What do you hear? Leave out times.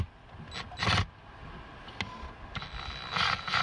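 Handling sounds of wiring being worked by hand on an outboard's electrical terminals: scattered small clicks and clinks of connectors and wire ends.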